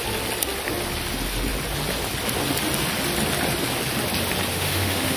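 Steady, loud rushing of water and rain. A single sharp click about half a second in.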